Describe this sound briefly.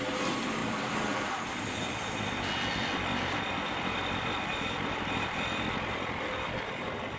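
An engine running.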